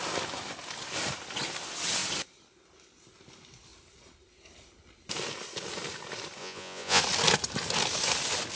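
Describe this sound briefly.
Nylon tent and tarp fabric rustling and crinkling as it is handled and packed away, in several stretches that start and stop abruptly.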